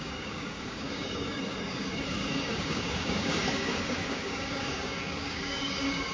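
Container freight train rolling past close by: a steady rumble of wagon wheels on the rails, with thin high squealing tones over it, swelling slightly about three and a half seconds in.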